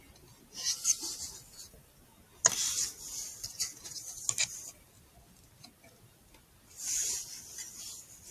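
Close rubbing and scraping of hands or gear handling a rifle with a night-vision riflescope, heard through the scope's built-in microphone. It comes in three short bursts, with sharp clicks about two and a half and four and a half seconds in.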